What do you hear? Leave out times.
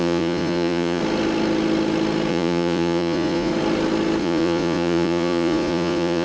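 John Deere 510D backhoe loader's turbocharged diesel engine running at a steady speed while it works the front loader bucket, tipping it forward to dump fill.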